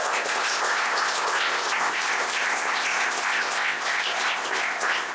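Congregation applauding: many hands clapping at once in a steady patter.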